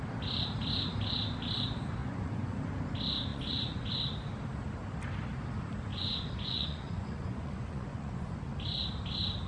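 Cricket chirping in short groups of two to four chirps every few seconds, over a steady low rumble. A single brief click comes about halfway through.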